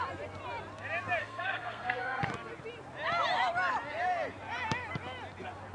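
Several voices shouting and calling at once across a soccer field, with a couple of sharp knocks, one about two seconds in and one about four and a half seconds in.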